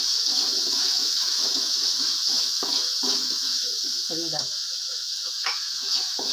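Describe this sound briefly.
Ground chili, shallot and garlic paste sizzling steadily in hot oil in an aluminium wok, with a metal slotted spatula now and then scraping and tapping against the pan as the paste is stirred. The spice paste is being sautéed until fragrant.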